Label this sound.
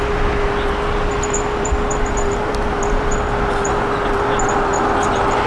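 car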